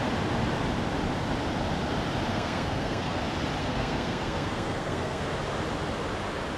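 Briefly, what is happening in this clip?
Rushing water of a mountain stream cascading over rocks, a steady loud rush.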